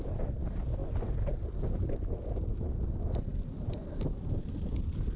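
Wind buffeting the microphone over the rumble of a mountain bike ridden fast on a dry dirt trail, with a few sharp clicks and rattles about three and a half seconds in.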